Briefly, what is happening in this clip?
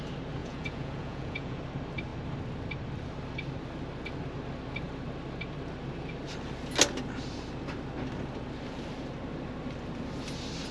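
Cab of a MAN truck with its diesel engine running as the truck is pulled over and parked.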